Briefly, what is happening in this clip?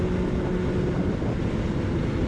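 Kawasaki Z900's inline-four engine running at steady cruising revs under heavy wind rush on the microphone.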